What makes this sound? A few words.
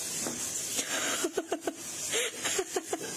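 cat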